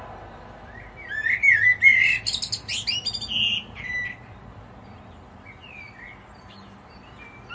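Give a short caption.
European robin singing.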